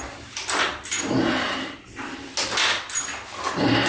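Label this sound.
breathing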